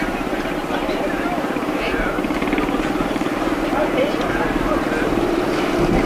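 A steady, faint mechanical drone with a fast, even pulse, under faint distant voices.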